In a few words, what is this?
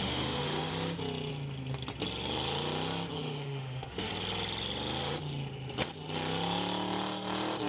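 truck engine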